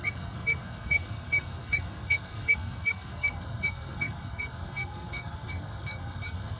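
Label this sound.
leak detector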